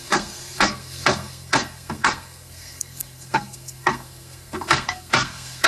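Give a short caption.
A birch stick struck repeatedly against a wooden shed wall.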